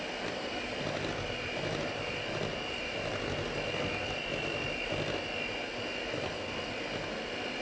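Handheld electric mixer running steadily, its twin beaters churning a thick butter and egg-yolk batter in a ceramic bowl: a constant high motor whine over a steady churning noise.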